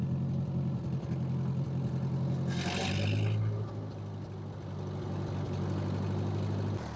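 A 1955 International 300 Utility tractor's four-cylinder gasoline engine running steadily, freshly started on new oil with a newly fitted choke cable, and running much better. A short hiss comes about two and a half seconds in, and the engine is shut off and runs down about six and a half seconds in.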